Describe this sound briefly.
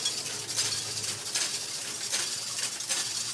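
Homemade plastic-mulch hole-punching machine running: a low steady hum under an evenly spaced run of metallic clacks as it punches planting holes in the mulch film.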